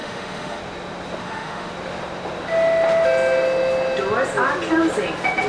MRT Expo stn, Singapore
On the train to Changi Airpot, MRT